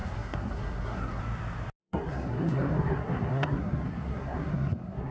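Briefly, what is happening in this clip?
Boeing 737-800 jet airliner passing overhead on approach, its engines giving a steady rushing noise.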